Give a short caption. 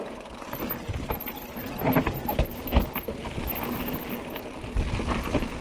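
Mountain bike ridden fast down a downhill trail: tyres running over dirt and rocks, with the chain and bike rattling and clattering over the bumps.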